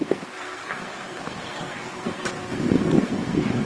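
Outdoor ambience of faint distant voices, with wind buffeting the microphone that comes in louder about three quarters of the way through.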